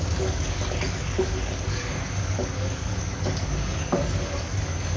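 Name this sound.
curry boiling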